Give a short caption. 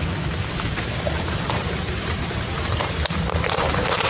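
Steady patter of rain.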